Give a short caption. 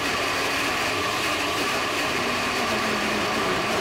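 Countertop blender running continuously, churning a thick mix of frozen bananas and cocoa powder. It is loud and steady.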